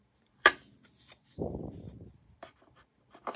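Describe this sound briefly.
Black plastic housing parts of a Bodum electric coffee grinder being handled and fitted together during reassembly: scattered clicks, knocks and short rubbing scrapes of plastic on plastic.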